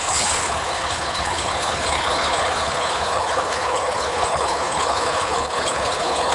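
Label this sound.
diesel railcar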